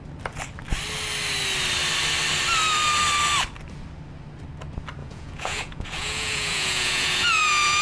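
A drill driving two screws into a plastic bulkhead, one after the other, each run building up and ending in a short squeal that falls in pitch. The squeal is the plastic whining as the screw thread cuts in, which the builder puts down to Lunsford screws having a slightly bigger thread diameter than steel ones.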